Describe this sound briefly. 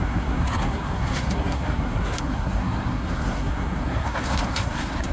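Steady low outdoor rumble with a few small, sharp metallic jingles and clicks.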